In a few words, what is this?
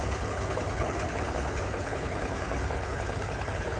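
diesel engine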